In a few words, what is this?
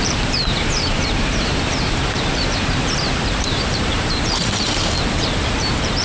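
bird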